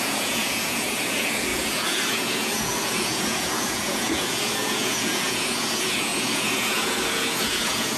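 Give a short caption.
Dyson DC77 Animal upright vacuum running steadily, sucking through its wand and tangle-free turbine tool as the tool is worked over carpeted stair treads.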